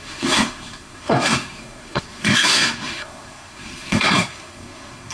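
Cleaver chopping scallions into lengths on a wooden cutting board: single sharp cuts about a second apart, with a longer scraping rustle in the middle as the cut scallions are gathered. Near the end comes a quick run of sharp clicks.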